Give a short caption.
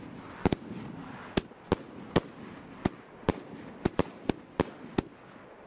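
'Super White Strobe' consumer firework battery (cake) firing.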